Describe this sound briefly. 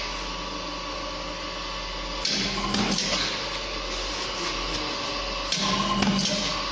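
Electric pizza dough divider running.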